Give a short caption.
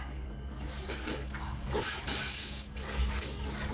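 Close-up slurping and sucking of soup and filling from a crab-roe soup dumpling, with wet mouth and chewing sounds.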